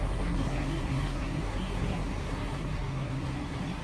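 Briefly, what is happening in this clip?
An engine idling steadily, a low hum whose note swells and fades.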